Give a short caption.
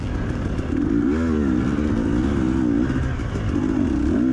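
Dirt bike engine revving up and falling back again and again as it is ridden along a rough trail, with frequent knocks and rattles.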